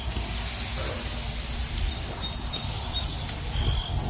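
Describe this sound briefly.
Outdoor background with a steady low rumble.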